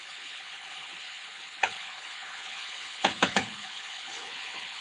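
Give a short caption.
Chicken pieces sizzling steadily in a stainless steel frying pan while a metal spoon stirs them. The spoon knocks sharply against the pan now and then.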